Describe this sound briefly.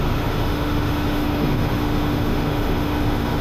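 Steady hum of a motor or fan.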